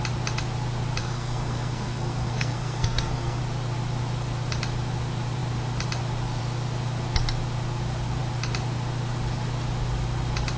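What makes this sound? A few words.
computer keyboard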